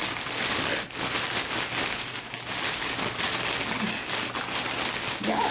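Black plastic mailer bag rustling and crinkling as hands pull and tug at it, trying to get the clothes out of a package that hasn't opened all the way.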